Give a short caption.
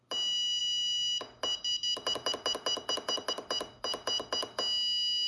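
A small Arduino-driven buzzer sounding a steady high-pitched beep each time a push button is pressed, silent when it is released.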